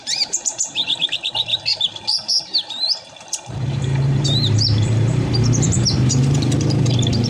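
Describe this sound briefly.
Kolibri ninja (Van Hasselt's sunbirds) chirping and trilling in a busy chorus of rapid, high-pitched notes.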